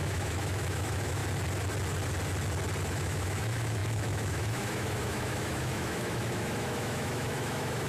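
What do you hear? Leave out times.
Carbureted V8 engine of a 1967 Mustang drag car idling steadily while its carburetor is adjusted with a screwdriver.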